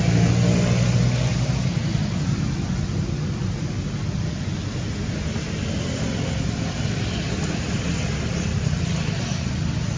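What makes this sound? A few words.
vehicle engine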